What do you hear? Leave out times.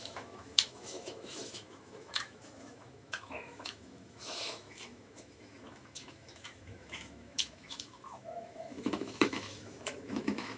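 Close-up chewing and biting of rice with masaura curry, full of sharp, crunchy mouth clicks.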